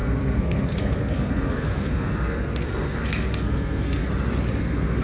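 Steady low background rumble with a few faint clicks about two and a half seconds in.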